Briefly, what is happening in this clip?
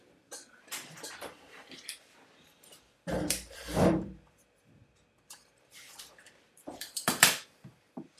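Tools and objects being handled and set down on a wooden workbench: irregular knocks and clatter with short rummaging stretches.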